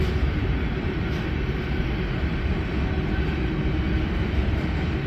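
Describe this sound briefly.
Freight train wagons rolling past on the rails.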